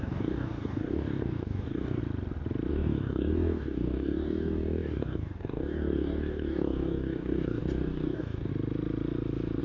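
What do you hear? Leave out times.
Dirt bike engine running at low trail speed through mud.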